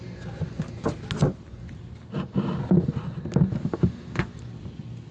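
Handling noises as a beehive nuc is closed up: a series of sharp clicks and knocks from the wooden box and a clear plastic cover sheet being moved and set in place.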